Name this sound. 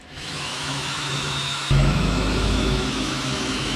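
power drill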